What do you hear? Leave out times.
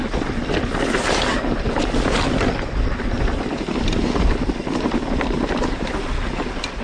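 Mountain bike rolling fast over a rocky trail: tyres running over loose stones, with many sharp knocks and rattles from the bike, and wind rushing on the microphone.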